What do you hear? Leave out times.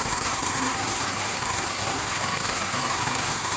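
Small Honda engine of a wooden river boat running steadily under way.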